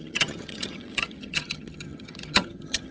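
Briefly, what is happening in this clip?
Close handling noise.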